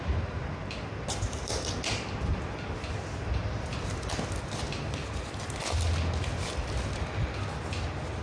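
Clear plastic shrink wrap being peeled off a small cardboard smartwatch box: scattered crinkles and sharp clicks of plastic and cardboard handling, with a louder knock about five and a half seconds in.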